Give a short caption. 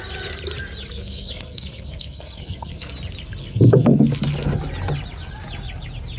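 KUB village chickens clucking and calling continually in quick, short notes.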